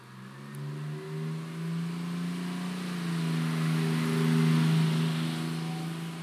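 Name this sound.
fire engine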